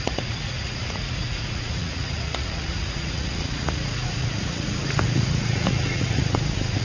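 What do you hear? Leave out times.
Rain falling on forest leaves: a steady hiss with scattered drops ticking, over a steady low rumble and a thin steady high-pitched tone.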